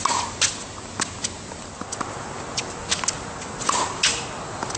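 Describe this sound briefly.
A tennis ball struck by a racket in a groundstroke rally on a hard court.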